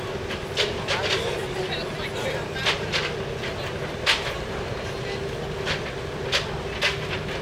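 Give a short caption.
Steady low machinery hum with irregular sharp clacks of footsteps on the cruise ship's metal gangway steps.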